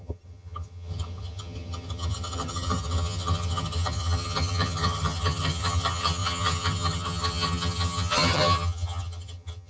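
Small toy car's gear motor whirring with fast fine ticking as its plastic wheels roll over a wooden board and floor, growing louder, with a sharp knock about eight seconds in.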